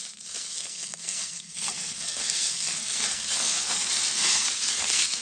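Footsteps crunching and rustling through a thick layer of dry fallen leaves, many small crackles, getting louder toward the end.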